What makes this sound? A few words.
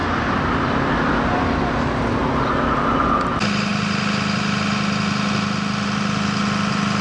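traffic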